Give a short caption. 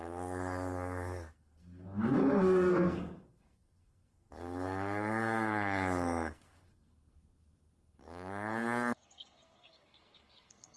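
A string of different animal calls. First come several long, low, drawn-out calls, with a loud rough call among them.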